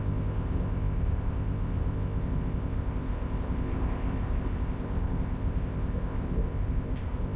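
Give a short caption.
Chiba Urban Monorail 1000 Series suspended monorail car running along its elevated track, heard from inside the cab.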